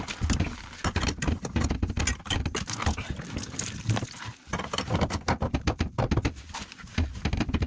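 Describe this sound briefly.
Rapid, irregular clicking, tapping and knocking of hand tools on the metal pipework and fittings under a wash basin, with close rubbing and handling noise.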